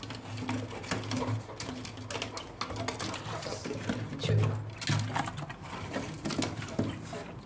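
Handling noises at a wire-mesh quail cage: scattered knocks and rattles, with one loud thump a little past halfway, over a low hum.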